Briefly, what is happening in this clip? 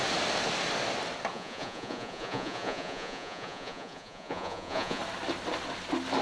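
Heavy earthmoving machinery working stone.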